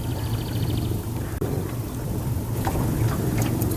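Water splashing and lapping over a steady low hum, with a few sharp splashes about three seconds in. A short rapid high bird trill comes about half a second in.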